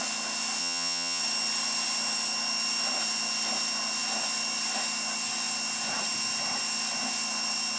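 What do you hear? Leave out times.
Pressure washer running steadily, with a high motor whine over the hiss of its spray blasting the car's engine bay.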